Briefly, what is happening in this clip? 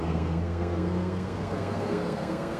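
Noble M400's twin-turbocharged 3.0-litre Ford Duratec V6 heard from inside the cabin while driving.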